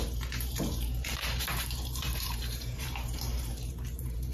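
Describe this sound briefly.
Sour Pop Rocks popping candy crackling in closed mouths: faint, irregular little pops and clicks, with some crunching of the candy.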